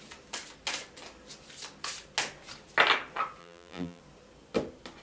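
Tarot cards being shuffled and handled: an irregular run of short, sharp card slaps and riffles, the loudest about three seconds in.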